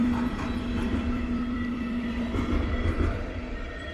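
Electric freight train passing close by: a red electric locomotive goes past with a steady hum, loudest at the start, that fades away a little past halfway. Behind it a long line of covered wagons keeps rumbling along the rails.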